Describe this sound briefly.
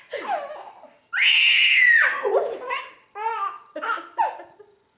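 Infant squealing with delight.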